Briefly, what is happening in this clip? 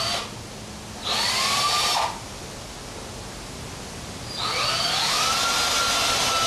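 Power drill driving screws into 2x4 lumber.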